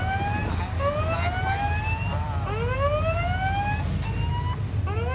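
Ship's warning siren sounding repeated rising whoops, several overlapping, every second or two over a steady low rumble, during a close confrontation between patrol vessels at sea.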